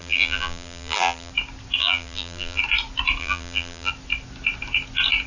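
Computer keyboard being typed on: quick, irregular keystrokes, with one sharper, louder click about a second in.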